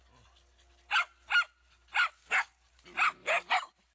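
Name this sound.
dog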